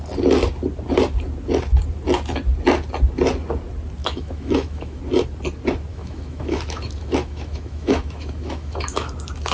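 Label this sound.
eating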